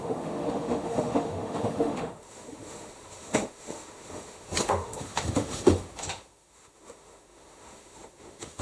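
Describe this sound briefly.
Laundry being handled and loaded into the drum of a condenser tumble dryer.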